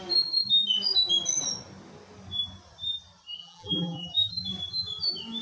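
Jongkangan songbird singing a rapid string of short, high chirping notes, breaking off about one and a half seconds in and starting again.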